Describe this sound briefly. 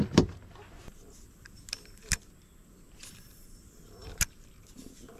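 A crappie dropped into a plastic cooler and the lid shut.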